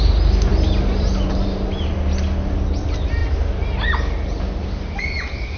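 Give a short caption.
Birds chirping in short falling calls.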